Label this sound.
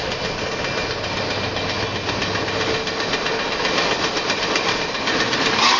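steam whistle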